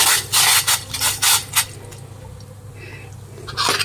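Spoon scraping dry jelly powder out of a plastic bowl into hot water in a steel pot. There is a run of short scraping rustles in the first two seconds, then a few clicks near the end.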